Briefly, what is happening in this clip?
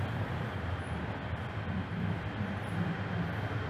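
Toronto Rocket subway train running through the tunnel, heard from inside the car: a steady rumble and rattle of wheels on the track, with a faint high motor whine.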